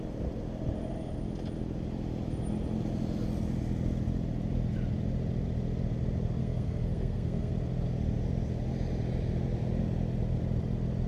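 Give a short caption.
Honda CBF125's single-cylinder 125 cc four-stroke engine idling steadily.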